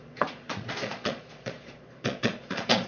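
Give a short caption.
Thin plastic meat packaging crinkling and crackling as ground turkey is squeezed out of it, with soft squelches of the mince.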